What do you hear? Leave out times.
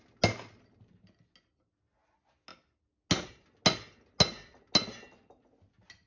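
Hand hammer striking a steel chisel held against the old bearing on a Chrysler 8 3/4 drive axle shaft, to work the bearing off.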